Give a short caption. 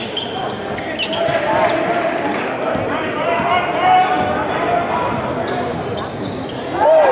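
Basketball being dribbled on a hardwood gym floor amid crowd chatter in a large hall.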